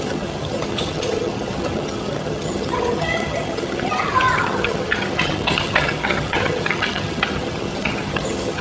вулиця Незалежності, Костянтинівка, Донецька область, Украина - voices children on the street
Голоса детей, звуки прохожих на улице в спальном районе Константиновки Донецкой области
11 August, 07:16